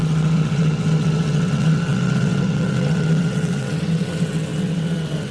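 The turbocharged Subaru STI drag car's flat-four boxer engine idling steadily at an even pitch.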